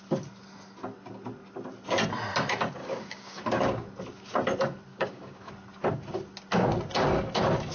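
Hand tools working on overhead copper water pipe and brass fittings: irregular metal scraping and clanking in bursts, loudest in a run of strokes near the end, over a steady low hum.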